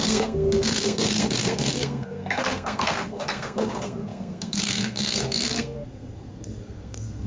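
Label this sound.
magnet balls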